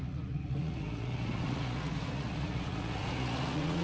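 1985 Toyota pickup's engine revving under load as the truck climbs a steep rock ledge: the engine note dips about half a second in, then rises steadily for the rest of the climb.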